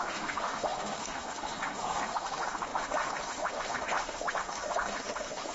Saint-Cierge-la-Serre, France - Big bubbles big problems
In an underground mine, I'm trying to explore, but I encounter problems. My feet makes bubbles. It's nothing else than methane gas, an explosive gas. Incomes are massive. Detector is becoming crazy and it's shouting alert. In fact, this is a dangerous place.